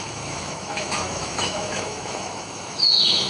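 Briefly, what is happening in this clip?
High-pitched chirping calls of a bird.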